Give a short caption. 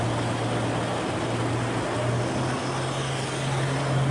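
Heavy rain pouring down over a fuel tanker truck's diesel engine running as it labours through floodwater.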